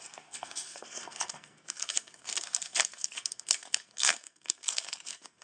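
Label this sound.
foil wrapper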